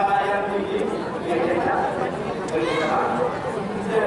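Speech only: a man talking into a handheld microphone, with crowd chatter behind him.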